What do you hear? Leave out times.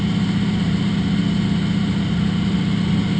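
Float plane's engine and propeller droning steadily, heard from inside the cabin.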